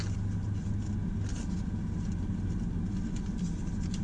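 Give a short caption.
A car driving along, heard from inside the cabin: a steady low rumble of engine and road noise with scattered light clicks and rattles.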